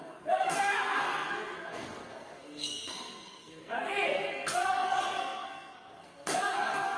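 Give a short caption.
Badminton rally.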